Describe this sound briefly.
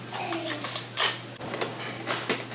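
Clear tape and paper being handled: a few soft clicks and rustles.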